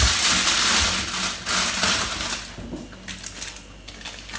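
Crinkling rustle of baking paper being handled as raw turkey slices are laid on it, lasting about three seconds and then giving way to a few faint light taps.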